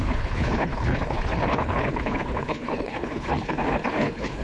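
Mountain bike riding over rough trail: tyres on the dirt and the bike rattling over bumps, with wind rumbling on the camera's microphone.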